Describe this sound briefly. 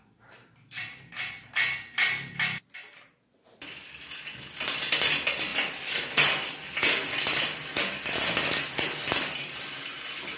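A few sharp metallic clicks as the bicycle's rear derailleur is handled.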